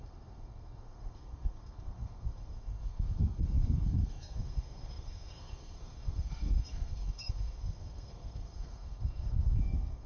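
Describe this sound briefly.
Wind buffeting an unattended outdoor microphone.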